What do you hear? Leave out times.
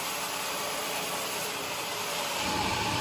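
Band sawmill cutting through a large log: a steady mechanical whine and rasp of the blade in the wood, swelling a little as it bites harder.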